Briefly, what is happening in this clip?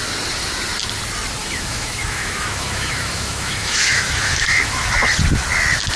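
Background birds calling and chirping, with many short high calls scattered throughout, over a steady outdoor hiss.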